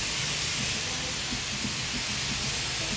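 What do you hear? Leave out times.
A steady, even hiss with faint voices underneath.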